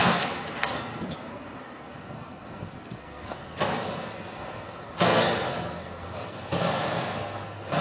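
Front-loading garbage truck with a McNeilus body shaking an upturned dumpster over its hopper: five loud metal bangs spread over several seconds, each ringing off, as the container is jolted to knock the trash loose. The truck's engine runs steadily underneath.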